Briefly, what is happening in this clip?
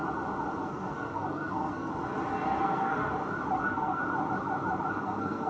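Fire truck sirens from Engine 7 and Ladder 7 responding: two sirens overlap, wailing in slow rising and falling sweeps with stretches of fast yelp, over low traffic rumble.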